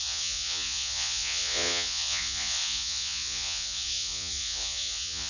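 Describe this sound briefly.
Steady sizzling hiss of food frying in a pan nearby, with a couple of small clicks as a duck eggshell is picked apart by fingertips.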